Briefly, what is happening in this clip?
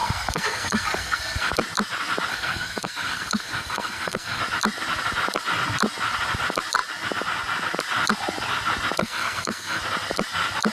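Bath tap running into a filling bathtub, a steady rush of water.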